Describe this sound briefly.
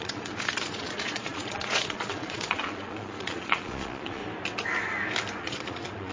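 Plastic candy wrappers crinkling and crackling as they are twisted and pulled open by hand, in many small irregular crackles.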